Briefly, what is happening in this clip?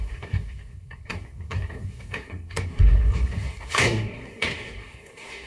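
ZUD elevator car travelling in its shaft.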